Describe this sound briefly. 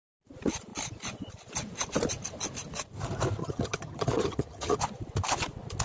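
Small mason's trowel scraping and tapping as damp cement-sand mortar is scooped and packed into a plastic basin mould around a bucket.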